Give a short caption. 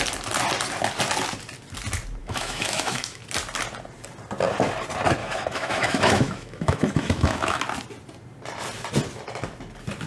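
Foil trading-card packs and their box being handled and torn open.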